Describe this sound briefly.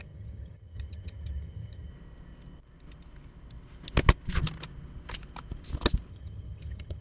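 Sheets of paper being handled and slid on the workbench, with scattered light taps and clicks.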